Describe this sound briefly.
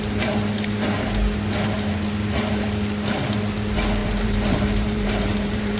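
Electric tailoring sewing machine running, with a steady motor hum throughout.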